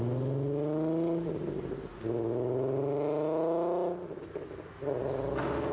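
A car's engine revving up as it accelerates away, breaking off briefly for a gear change about halfway through and then climbing again. Near the end a second car's engine runs steadily, close by.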